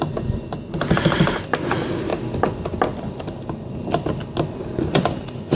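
Typing on the Compaq LTE 5280 laptop's built-in keyboard: a quick run of key clicks about a second in, then scattered single keystrokes.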